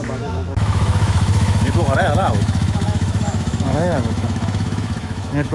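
A motorcycle engine running with a rapid, even pulse, cutting in suddenly about a second in. Voices call out twice over it.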